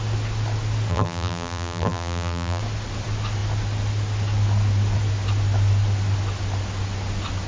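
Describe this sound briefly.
A steady low electrical hum.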